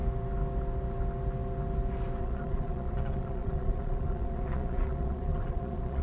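Steady hum made of several held tones over a low rumble, with a few faint clicks.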